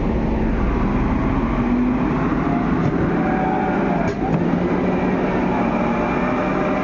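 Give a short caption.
Sany concrete pump running, its engine and hydraulic system giving a steady drone whose pitch shifts now and then. A few knocks come through.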